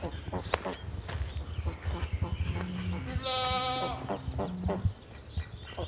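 One drawn-out call from a farm animal, held at a steady pitch for under a second about halfway through, among scattered rustles and crunches of dry leaves underfoot.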